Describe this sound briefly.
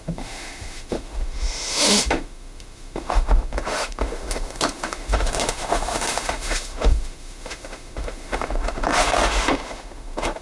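Cardboard Panini Select football hobby boxes being handled and set down on a table.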